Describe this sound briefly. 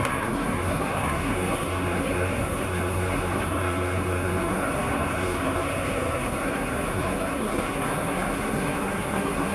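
Steady low drone of ship diesel engines from a container ship and the tugboat pushing against its hull.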